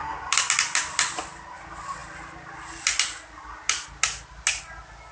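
Sharp clicks and snaps of small hand tools at work: a quick run of about six in the first second and a half, then a few more spaced out through the rest.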